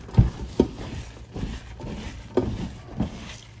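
Gloved hand mixing and squeezing chopped onions and fresh coriander with ground spices in a stainless steel tray: soft, irregular wet squelching and rustling, with a few sharper taps.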